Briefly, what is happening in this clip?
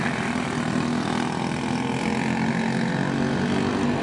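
Racing go-karts running laps on a dirt oval: a steady engine drone that swells and fades as the karts go round.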